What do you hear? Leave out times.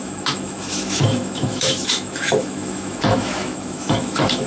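Plastic electrical PVC pipe being handled and knocked a few times.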